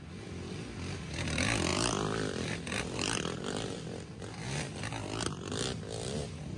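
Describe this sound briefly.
Racing ATV engines revving hard and rising and falling in repeated waves as the quads pass.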